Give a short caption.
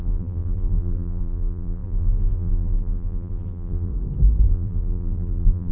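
2024 MG3 Full Hybrid+ on the move: a steady low rumble of driving noise.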